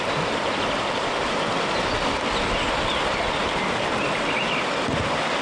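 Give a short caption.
Shallow river rapids rushing steadily over stones and around rocks.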